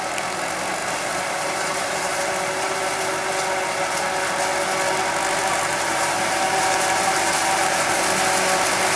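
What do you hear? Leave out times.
Self-propelled forage harvester chopping maize and blowing the silage into a trailer, with a tractor's engine running alongside. Steady, loud machine noise with a constant hum, after a short bit of a tractor working a silage pile.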